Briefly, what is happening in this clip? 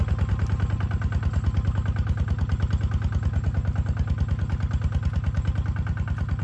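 Kubota ZT155 single-cylinder diesel engine on a two-wheel walking tractor, thudding with a steady rapid beat while pulling a plow.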